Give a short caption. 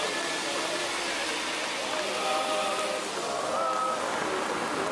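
A steady hiss, with voices over it that hold drawn-out tones.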